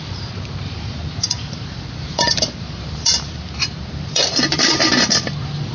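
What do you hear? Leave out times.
Scattered sharp clinks and knocks.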